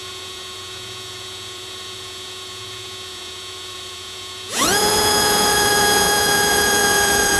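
BrotherHobby R4 Returner 2206 2300kv brushless motor on a thrust stand, spinning a 5x4x4 four-blade prop. It gives a steady whine at low throttle. About four and a half seconds in it quickly rises in pitch and gets much louder as it is run up to full throttle, then holds steady.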